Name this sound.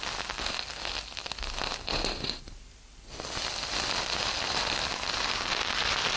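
crackling noise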